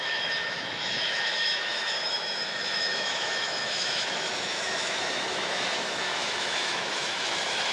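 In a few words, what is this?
jet airliner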